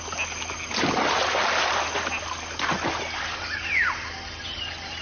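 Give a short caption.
A macaque splashing into a river.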